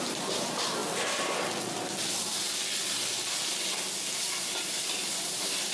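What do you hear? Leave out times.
Greens stir-frying in a hot wok: a steady sizzle with metal spatula scrapes and clicks against the pan.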